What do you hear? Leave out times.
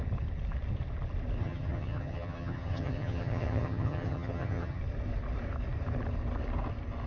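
Scott Spark RC full-suspension mountain bike ridden over dry, rough singletrack: tyres on dusty dirt, with frequent sharp knocks and rattles from the bike over bumps.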